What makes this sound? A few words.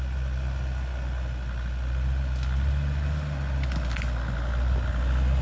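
SUV engine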